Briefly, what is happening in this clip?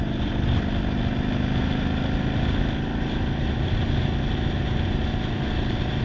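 A 1991 Yamaha Virago 750's air-cooled V-twin, converted to a single carburettor and running poorly by the owner's account, pulls steadily under way.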